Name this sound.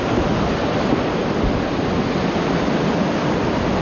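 river rapids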